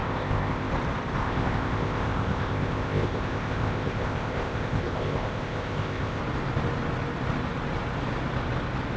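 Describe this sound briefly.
Diesel lorry engines running together, a steady, even rumble with no revving or sudden sounds.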